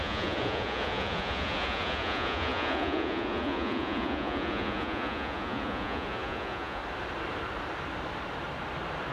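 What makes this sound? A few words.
jet engine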